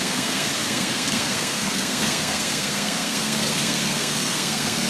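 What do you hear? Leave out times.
Steady rain falling on a wet street.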